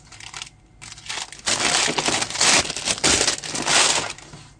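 Clear plastic wrapping crinkling and rustling as a Casio G-Shock DW5600E is pulled out of its box and unwrapped. It starts about a second in, is loudest around the middle, and dies away near the end.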